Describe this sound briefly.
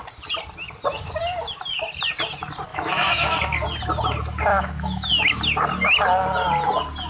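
A flock of chickens clucking as they feed.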